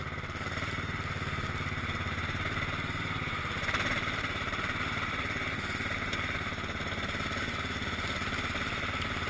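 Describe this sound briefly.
Cub Cadet XT1 lawn tractor's engine running steadily while its front blade pushes heavy snow.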